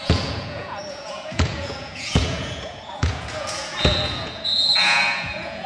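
A basketball bouncing on a hard floor, about five bounces at even spacing under a second apart. A louder sustained tone with overtones sounds near the end.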